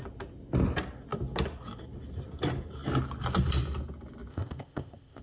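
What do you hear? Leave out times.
Irregular small metallic clicks and taps as a wrench is worked on the nut that holds a vanity light fixture's arm to its metal backplate.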